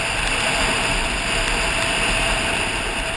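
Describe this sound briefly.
Snowboard sliding and carving over snow, a steady hiss and scrape of the board on the snow.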